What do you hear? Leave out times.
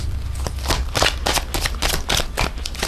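A deck of tarot cards being shuffled by hand, a rapid continuous run of cards clicking and sliding against each other. A few dull low thumps come through.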